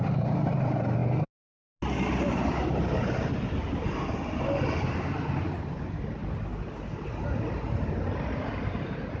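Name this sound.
bus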